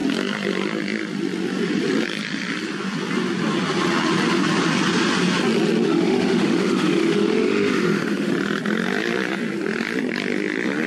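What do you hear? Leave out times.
Several off-road motorcycle engines running and revving together, the pitch rising and falling as the bikes accelerate and ease off.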